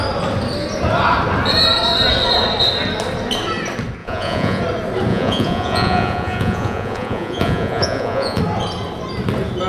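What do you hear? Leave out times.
Basketballs bouncing on a hardwood gym floor during a game.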